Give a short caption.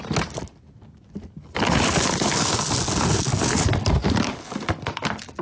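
Plastic M&M's bag crinkling as a hand digs through the hard-shelled candies inside, the candies clicking against each other.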